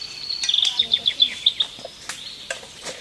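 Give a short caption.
Plastic tarpaulin rustling and crinkling as it is spread over the ground.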